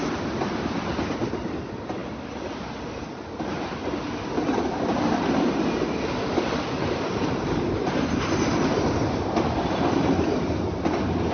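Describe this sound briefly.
Freight train cars rolling past on the CPKC main line: a steady rumble of steel wheels on rail, with many irregular clicks and clacks from the wheels.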